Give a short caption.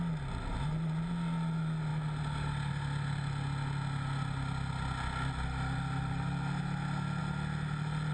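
Buell 1125R's 1125 cc V-twin running hard at track speed, with wind rush. The engine note rises and falls with the throttle.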